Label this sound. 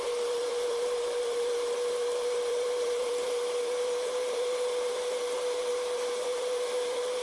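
hand mixer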